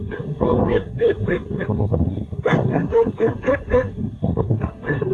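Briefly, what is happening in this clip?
A dog barking in quick runs of several barks each, separated by short pauses. Each bark rises and falls in pitch.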